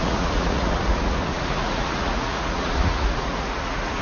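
Ocean surf breaking and washing up the beach as a steady rushing noise, with wind rumbling on the microphone.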